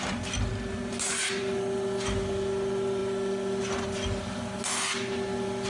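A PEI vertical cartoning machine running: a steady hum with light clacks every second or two, and two short, loud hisses, about a second in and again about four and a half seconds in.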